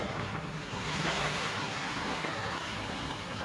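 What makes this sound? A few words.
waves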